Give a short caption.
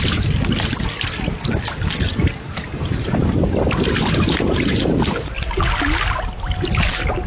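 Oars of an inflatable rowboat dipping and splashing in the sea as it is rowed, with oarlock creaks and knocks, over a steady low rumble.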